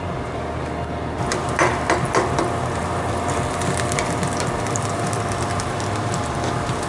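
Oil sizzling quietly in a wok as sliced garlic, ginger and green-onion whites fry to flavour the oil, with a few sharp knocks of a spatula against the pan about one and a half seconds in. The fine crackling sizzle sets in about a second in and keeps on while the aromatics are stirred.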